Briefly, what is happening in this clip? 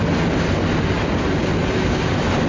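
BNSF double-stack intermodal container train's well cars rolling past at steady speed: a continuous rumble of steel wheels on rail with wheel clatter.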